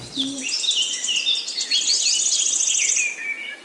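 Birds chirping: a run of short rising and falling chirps with a fast, high trill, fading out near the end.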